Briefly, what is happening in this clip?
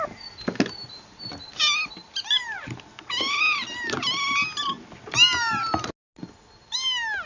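Several young kittens meowing over and over, high thin calls that rise and fall in pitch, often overlapping one another.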